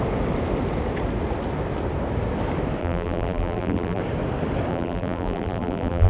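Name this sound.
river rapids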